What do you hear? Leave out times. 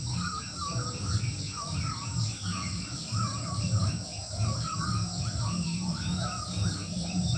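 Steady insect drone and repeated bird chirps, with a few faint scrapes of a knife peeling green papaya.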